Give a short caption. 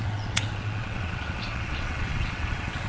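Steady low mechanical hum, like an idling engine or motor.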